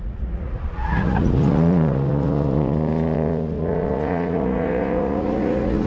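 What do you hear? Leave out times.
1999 Alfa Romeo GTV rally car's engine running hard.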